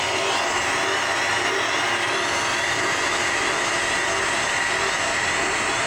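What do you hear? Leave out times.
A small rotary grinder clamped in a lathe's tool post running with a steady whine, together with the lathe turning a WSK 125 gearbox main shaft under power feed.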